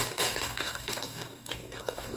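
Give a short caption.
Thick muffin batter being stirred in a mixing bowl: irregular scrapes and clicks of the utensil against the bowl. A faint steady hum runs underneath.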